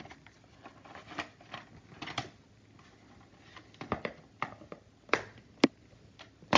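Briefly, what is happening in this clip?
Irregular handling clicks, taps and knocks of a plastic VHS tape case being handled.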